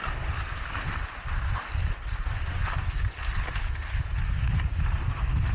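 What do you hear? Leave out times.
Wind buffeting the microphone with a heavy low rumble while skiing downhill, over a steady rough hiss of skis scraping across hard, icy packed snow.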